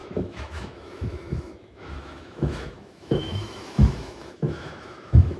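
Footsteps on bare wooden floorboards: irregular thuds, roughly one every half second to second, with a short high squeak about halfway through.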